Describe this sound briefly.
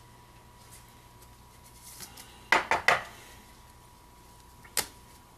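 Sharp clicks and taps from handling trading cards and plastic card holders on a tabletop.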